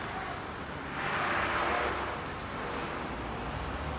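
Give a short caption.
Outdoor traffic noise.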